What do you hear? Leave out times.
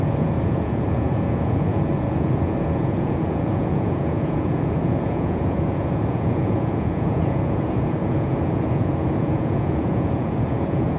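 Steady cabin roar of an Airbus A320's IAE V2500 turbofan engines during the climb after takeoff, heard from a window seat beside the wing, with a few steady whining tones over the rushing noise.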